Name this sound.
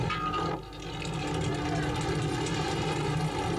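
boat engine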